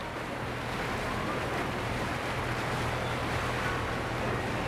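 Steady low rumble of a passing motor yacht's engines under an even wash of water and wind noise.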